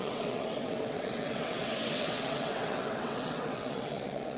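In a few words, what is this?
jet aircraft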